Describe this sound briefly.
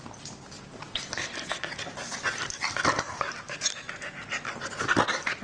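A Boston Terrier puppy and a corgi play-wrestling: heavy dog panting with irregular scuffling and clicks on a tile floor.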